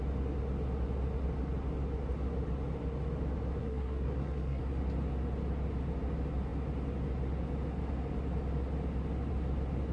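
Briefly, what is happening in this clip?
Steady drone inside a passenger aircraft cabin in flight: engine and airflow noise, heaviest in a deep low hum, unchanging throughout.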